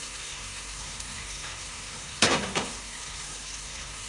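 Ground chilli and garlic paste frying in hot oil in a wok: a steady light sizzle. One sharp knock about two and a half seconds in, and the sizzle grows louder near the end.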